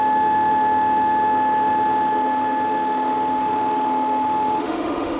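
CNC router's Z-axis stepper motor whining with a steady high tone as it feeds the spindle slowly down during an automatic tool-zero probe. The tone cuts off suddenly about four and a half seconds in, when the bit touches off the top of the block, and a short lower hum follows near the end as the axis moves again.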